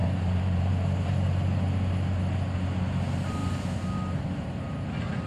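Cat 568 LL log loader's diesel engine running steadily with a deep hum as the machine swings. A little past halfway its alarm starts beeping, a high tone sounding about four times.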